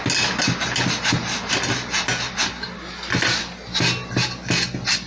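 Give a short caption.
Rubbing and wiping on the orange juicer's base while it is cleaned.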